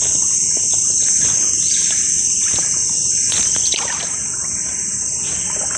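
Steady, high-pitched drone of insects from the riverside forest, with a few paddle splashes and knocks about halfway through as a wooden canoe is paddled.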